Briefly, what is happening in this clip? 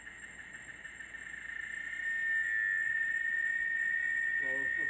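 Cicadas calling in a chorus.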